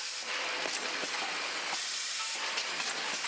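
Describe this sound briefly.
Pneumatic bottle filling and capping machine running.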